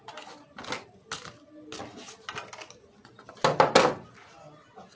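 Cardboard phone box and its packaging being handled: a run of light clicks and taps, with one louder rustling clatter about two-thirds of the way through.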